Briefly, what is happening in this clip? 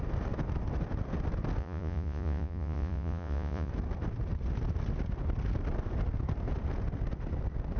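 Cruiser motorcycle riding steadily at road speed, heard mostly as a steady wind rush on the microphone over the running engine.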